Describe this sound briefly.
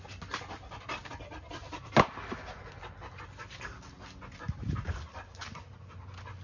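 A pit bull-type dog panting.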